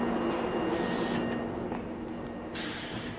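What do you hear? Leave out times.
Running sound inside an Odakyu 9000 series electric train: rumble of the wheels and running gear with a faint steady motor whine and brief wheel squeal.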